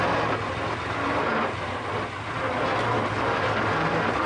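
Engine of a vintage pre-war open racing car running steadily as it drives along, with a low, even drone under wind and road noise.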